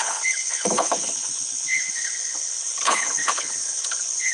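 Steady high-pitched insect drone, a rainforest chorus of cicadas or crickets, with a short chirp repeating about every second and a half. Two sharp knocks, about a second in and about three seconds in, are the loudest sounds.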